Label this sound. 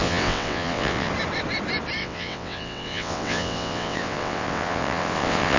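ocean waves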